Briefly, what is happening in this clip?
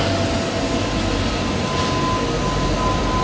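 Tyne and Wear Metro Class 994 Metrocar pulling out of an underground station and running off into the tunnel, a steady rumble throughout.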